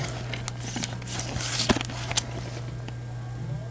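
Soft clicks and rustles of a trading card and a clear rigid plastic card holder being handled by gloved hands, mostly in the first half, over a steady low hum.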